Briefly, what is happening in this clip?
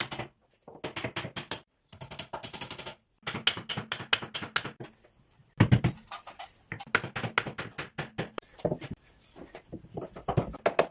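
Hammer tapping and knocking on a wooden frame as its joints are driven together, in quick runs of taps broken by short pauses, with wooden parts knocked and shifted on the bench between them.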